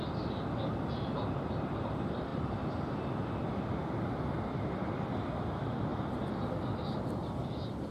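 Steady running noise inside the passenger cabin of an N700-series Kyushu Shinkansen train at speed: an even, low rush of wheels, rails and air.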